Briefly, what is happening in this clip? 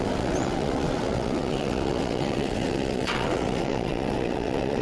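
Steady rushing of a fast-flowing shallow river.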